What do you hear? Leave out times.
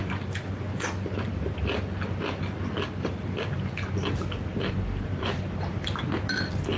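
Close-miked chewing and biting of food.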